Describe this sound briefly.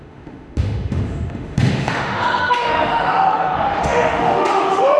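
A volleyball being struck during a rally in a reverberant gym hall.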